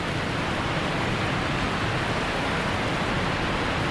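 Steady rushing of heavy water pouring from a dam's spillway gates into the river below, an even, unbroken roar.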